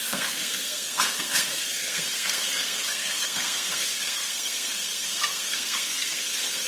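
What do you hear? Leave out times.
Kitchen mixer tap running steadily into a stainless steel sink while adhesive bra pads are rinsed by hand, with a few light knocks of handling.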